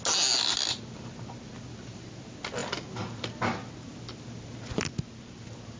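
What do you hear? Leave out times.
Scattered clicks, knocks and scrapes of small hard objects being handled.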